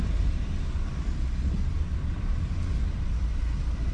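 Steady low rumble of a car driving slowly through traffic: engine and road noise.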